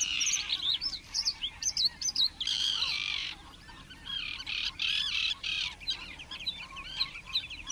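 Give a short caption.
Birds calling.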